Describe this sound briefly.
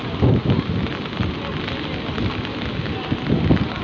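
Steady hiss of water.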